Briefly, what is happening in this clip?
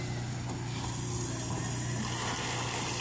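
Background voices of a work crew over a steady low engine hum and a diffuse hiss of activity.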